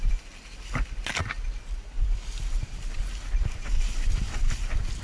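Dry corn stalks and leaves rustling and swishing as a person walks through a standing cornfield, with uneven thumps of footsteps and a sharp click about a second in.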